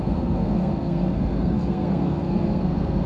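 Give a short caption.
Steady cabin noise of a jet airliner taxiing after landing, heard from a window seat inside the cabin: an even low hum of the engines with a couple of steady tones and a constant rush, unchanging throughout.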